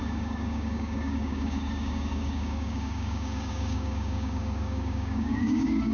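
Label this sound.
diesel engine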